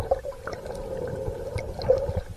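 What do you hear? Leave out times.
Underwater sound picked up by a spearfisher's camera below the surface.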